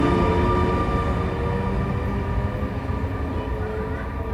Soundscapes > Urban
Recording of passing train at the station platform
passing, railway, station, train, voices